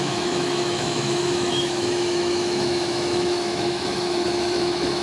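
Grove GMK6300L multi-axle all-terrain crane driving along a road, its diesel engine giving a steady drone with one constant humming pitch over road noise.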